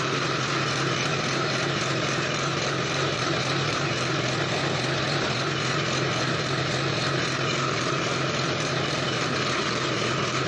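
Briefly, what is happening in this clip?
Small walk-behind power tiller's engine running steadily under load while its ridging attachment cuts and throws up soil.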